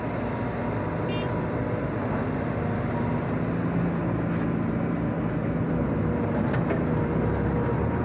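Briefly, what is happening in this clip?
Old Sumitomo crawler excavator's diesel engine running steadily as the machine swings and works.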